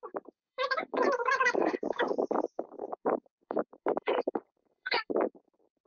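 A woman laughing in repeated bursts, loudest in the first half, with short breaks between fits.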